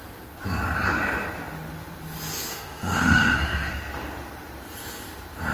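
A man's faint, slow breathing: three soft breaths a couple of seconds apart, otherwise near silence.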